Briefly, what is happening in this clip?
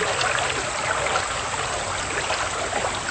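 A river stream flowing over rocks, with trickling and small splashes as water pours from the bamboo buckets of a turning water wheel. A steady, high-pitched insect buzz sounds over it all.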